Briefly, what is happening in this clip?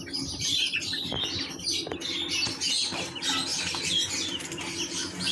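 Small birds chirping and twittering in many quick, high calls, over a steady low hum.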